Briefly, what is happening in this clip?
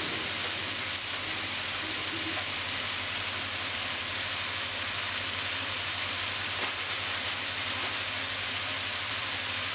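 Pork, carrot, green pepper and onion sizzling steadily in a hot frying pan, with a few short knocks and clatters.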